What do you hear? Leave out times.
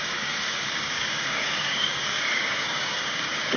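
Steady rushing hiss.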